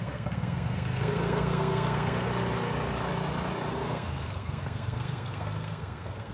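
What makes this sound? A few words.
vehicle engine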